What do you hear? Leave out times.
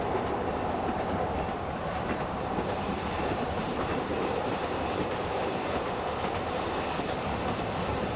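Chemins de Fer de Provence metre-gauge diesel railcar running steadily at speed: engine and wheels on the rails, heard from inside the front cab.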